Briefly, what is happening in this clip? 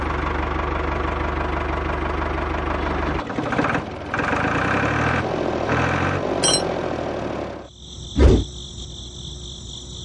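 Crickets chirping steadily.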